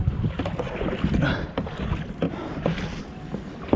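Kayak paddling on water, with irregular splashes and knocks from the paddle strokes.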